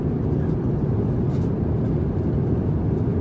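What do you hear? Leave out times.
Airbus A350-900 economy cabin noise in cruise: a steady, loud low rush of airflow and Rolls-Royce Trent XWB engine noise, with a few faint clicks.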